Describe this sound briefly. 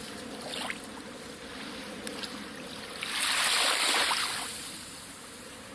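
Sea waves washing in: a steady wash of water noise that swells into a louder surge several times.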